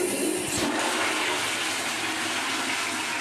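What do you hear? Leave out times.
Commercial toilet flushed by its chrome flushometer valve: a sharp click as the push-button is pressed.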